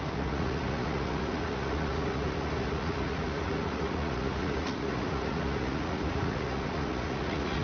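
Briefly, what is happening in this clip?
Steady hum and rush of room ventilation, unchanging throughout.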